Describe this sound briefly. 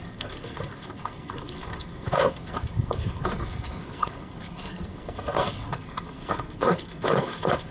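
German shepherd puppy eating, with a run of quick chomping and crunching bites.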